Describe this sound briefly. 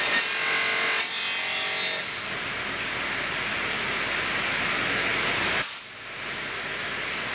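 CTD M516 mitre saw running and cutting a wooden board.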